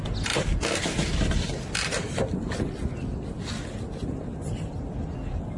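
Heavy-duty plastic sheeting rustling and crinkling in several short bursts in the first few seconds as it is handled, over a steady low background rumble.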